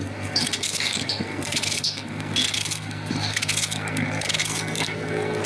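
Kitchen knife slicing through a raw white onion held in the hand, a crisp cut about every half second to a second, over a steady low hum.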